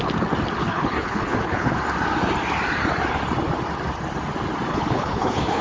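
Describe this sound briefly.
Steady road noise from a moving vehicle with wind blowing across the microphone, swelling briefly a few times.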